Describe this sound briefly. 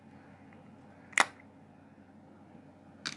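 Clear plastic box of magnetic balls being handled and pulled out of its metal tin: a small click.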